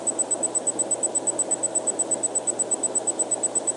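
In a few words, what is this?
background noise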